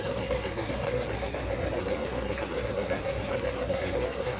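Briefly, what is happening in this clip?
HZS75 concrete batching plant running on its test run: a steady machine rumble with a constant mid-pitched whine from its motors and conveyor drive.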